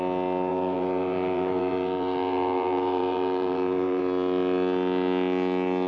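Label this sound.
ship horn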